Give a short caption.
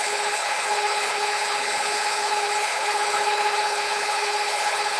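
A machine running with a steady hum and hiss.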